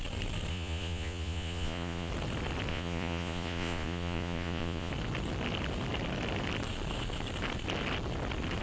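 Steady rumble of a moving minibus heard from inside the cabin: engine and road noise, strongest in the bass, with no break.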